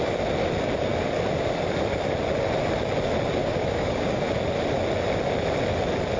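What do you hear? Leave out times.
Apollo Jet Star microlight trike's engine and pusher propeller running steadily in cruising flight, a constant loud drone with no change in pitch or level.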